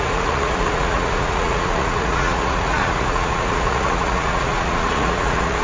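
Intercity coach's diesel engine idling with a steady hum.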